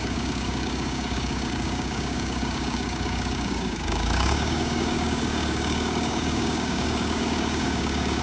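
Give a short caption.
Diesel tractor engine running under heavy load as the bogged-down tractor strains in mud, its pitch surging up and falling back several times.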